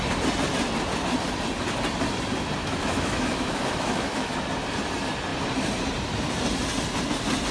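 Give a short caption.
CSX open-top coke hopper cars rolling past close by: a steady, loud rumble and clatter of steel wheels on the rails, with no break.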